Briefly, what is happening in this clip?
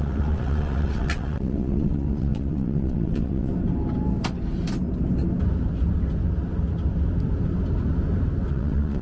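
Turboprop airliner's engines and propellers heard from inside the cabin: a steady low drone while the aircraft taxis.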